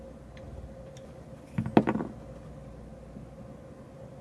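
Hands handling the opened metal chassis and shielding of a tube condenser microphone: a short burst of clicks and clatter about two seconds in, with a few faint ticks either side, over a faint steady hum.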